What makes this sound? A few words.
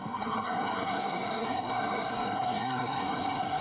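motor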